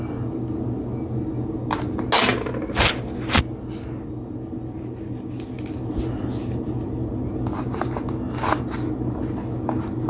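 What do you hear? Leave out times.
Metal spoon knocking and scraping on a dish while spreading sugar and sesame seeds on buttered bread.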